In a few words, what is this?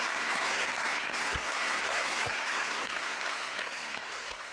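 audience applause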